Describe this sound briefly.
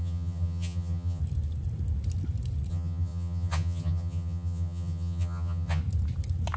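Paper and craft materials being handled.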